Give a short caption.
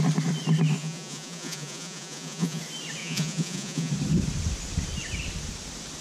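Creek-side bush ambience.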